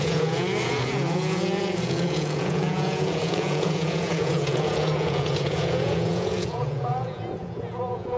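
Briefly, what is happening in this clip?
A pack of folkrace cars' engines at full throttle as they race off together, with pitches rising and falling as the drivers rev and change gear.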